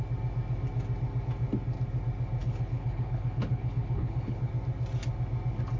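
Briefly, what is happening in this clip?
Fishing boat's engine and deck machinery running steadily close by.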